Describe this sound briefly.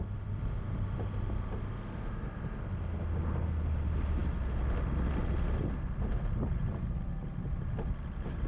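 Diesel Toyota Land Cruiser HDJ100 engine droning steadily as the 4x4 drives along a rough dirt track. Wind buffets the outside microphone, and faint knocks come from the uneven ground.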